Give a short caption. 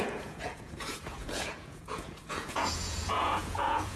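Large white dog barking a few times.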